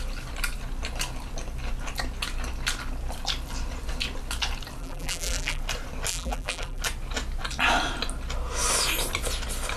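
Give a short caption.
Close-up eating sounds of two people chewing and crunching a seafood stew with rice and kimchi: many short clicks and smacks.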